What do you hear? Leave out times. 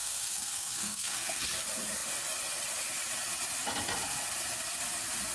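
A tap running steadily into a sink, with a few light knocks, as just-boiled noodles are drained and rinsed.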